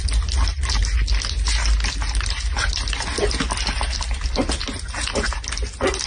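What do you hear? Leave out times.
A litter of puppies eating wet food from bowls: a dense, continuous run of wet smacking and lapping noises with a few short grunts, over a steady low hum.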